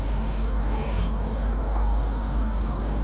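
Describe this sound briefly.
Field chorus of crickets and other insects trilling steadily.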